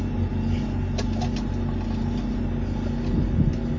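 Steady low engine drone from boatyard machinery as boats are washed and hauled out of the water, with several small plastic clicks as the lid of a small junction box is worked off.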